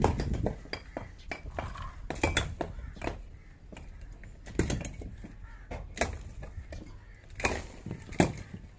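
Irregular knocks and clinks of hard objects being handled, several sharp impacts spread a second or so apart, some with a short ring.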